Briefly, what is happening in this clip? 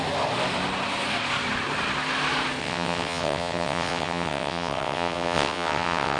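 Several banger-racing van engines revving and running hard together around the oval, their pitches rising and falling and overlapping.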